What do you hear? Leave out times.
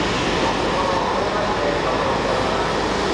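A Shinkansen train pulling out of the platform and running past, a loud steady rush of wheel and running noise.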